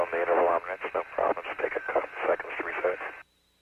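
Speech over a narrow-band space-to-ground radio voice loop, talk that is not made out, stopping abruptly about three and a half seconds in. A faint steady high tone follows.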